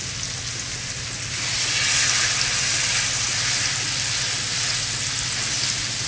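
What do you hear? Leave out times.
Marinated chicken thighs searing in smoking-hot oil in a stainless steel skillet, sizzling loudly.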